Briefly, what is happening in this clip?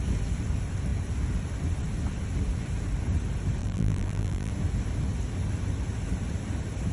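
Steady rain hissing over a constant low rumble, unchanging throughout.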